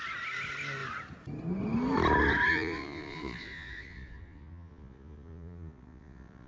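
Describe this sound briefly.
Twin-turbo BMW 3 Series coupe drifting, its tyres squealing over the revving engine.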